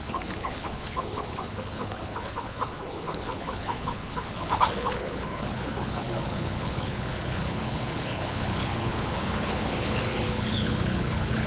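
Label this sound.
chicken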